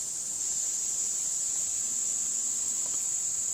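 Insects singing in a steady, unbroken high-pitched chorus, with a faint low hum in the second half.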